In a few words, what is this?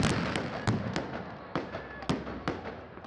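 fireworks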